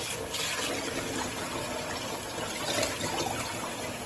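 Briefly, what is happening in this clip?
Kitchen tap running into a sink while lettuce leaves are rinsed by hand under the stream, with splashing.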